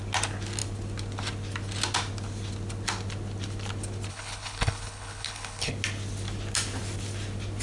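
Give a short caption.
Handling of a Canon DSLR body, a cheap macro extension tube and a 50 mm lens as they are twisted together on their bayonet mounts: irregular sharp clicks and light knocks.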